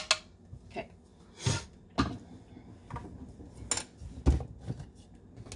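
Clinks and knocks of a blade coffee grinder's lid and stainless steel cup being brushed out and tapped over a bowl: a quick run of clicks at the start, then single knocks every half second to a second, the loudest a dull thump a little past four seconds in.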